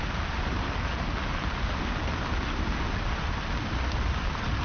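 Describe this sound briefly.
Steady rain falling, an even hiss.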